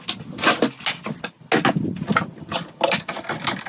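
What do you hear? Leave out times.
Irregular sharp knocks and clatters of wooden boards and tools being set down and shifted on a workbench.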